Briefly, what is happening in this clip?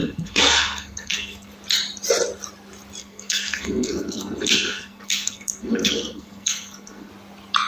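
Close-miked chewing: wet smacks and squishy clicks of a mouthful of rice and fish curry, coming irregularly, over a faint steady low hum.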